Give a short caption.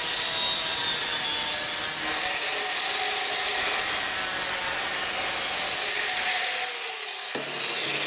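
An electric power tool cutting sheet metal, with a loud, steady cutting noise that starts abruptly.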